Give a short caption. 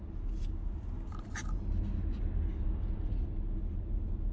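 Road and engine noise inside the cabin of a moving Volvo XC90: a steady low rumble.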